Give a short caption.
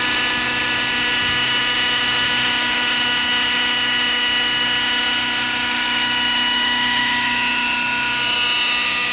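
Radio-controlled scale Schweizer 300 model helicopter in flight.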